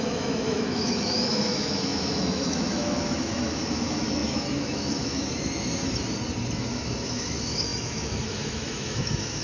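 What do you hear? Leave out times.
Electric drives and hydraulic pumps of a 1:14.5 scale RC tracked loader and RC hydraulic excavator running as they push and dig soil.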